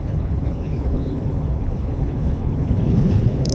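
Steady low rumble of outdoor background noise, with a short high hiss near the end.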